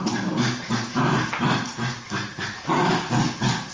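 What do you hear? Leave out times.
Two small terriers, a Jack Russell and a Lakeland terrier puppy, growling in play as they tussle over a toy.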